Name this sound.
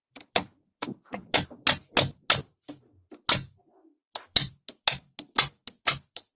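magnetic balls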